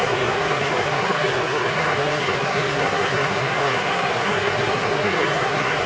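Steady background noise of a kitchen appliance running: a constant low hum with an even whir over it, with no change in pitch or level.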